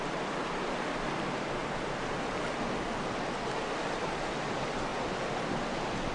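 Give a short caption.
Steady, even rushing of sea surf.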